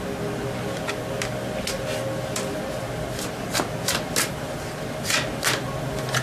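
Tarot cards being handled: a scattered series of light, sharp card clicks and snaps, over a faint steady low hum.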